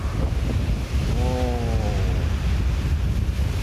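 Sea waves surging and washing over shoreline boulders, with strong wind rumble on the microphone. About a second in, a man's voice lets out a brief wordless call.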